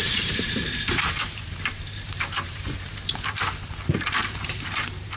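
A sudden thump at the start, then scattered sharp clicks and knocks at irregular intervals.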